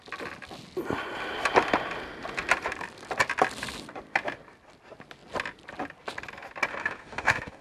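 Plastic parts of the Hasbro Endor Bunker playset being handled and pressed together: a scraping rustle as the roof section is worked onto the bunker base, then scattered clicks and taps as it seats.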